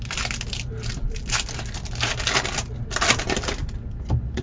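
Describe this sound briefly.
Foil hockey card pack wrappers crinkling and tearing as they are ripped open by hand, in a string of short crackly bursts.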